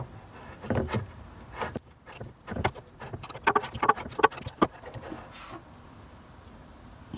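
Lid of a metal paint tin being pried up around its rim with a flat metal tool: a series of sharp metallic clicks and pops over the first five seconds as the lid loosens, with one small knock near the end.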